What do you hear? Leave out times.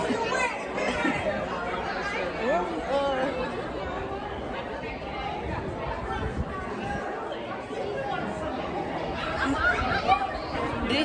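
Indistinct chatter of several people talking at once, with overlapping voices and no clear words, in a large hall.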